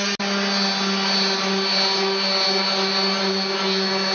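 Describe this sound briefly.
Corded electric random orbital sander with 220-grit paper starting up.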